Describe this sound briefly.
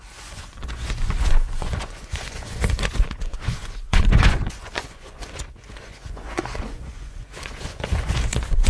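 Footsteps and paper rustling and crinkling as things are handled on a paper-covered table, broken by a few sharp knocks.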